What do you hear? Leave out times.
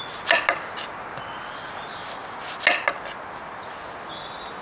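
Chef's knife slicing through a red onion and knocking on a wooden cutting board.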